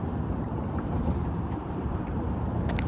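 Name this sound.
engine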